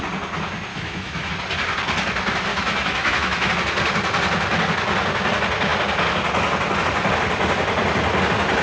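Darjeeling Himalayan Railway's small 2-foot-gauge steam locomotive and train running, the sound growing louder from about a second in as it draws nearer.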